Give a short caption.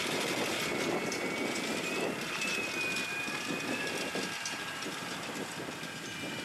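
Large farm tractors pulling cultivators through stubble: the diesel engines run steadily under load over the rumble and rattle of the cultivator frames and tines in the soil.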